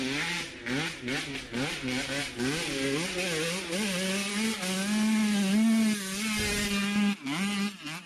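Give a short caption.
Motocross bike engine revving hard.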